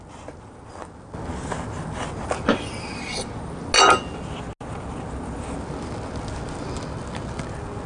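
A knife cutting through a burger on a wooden board, mostly quiet, with a light knock and then a sharp metallic clink about four seconds in.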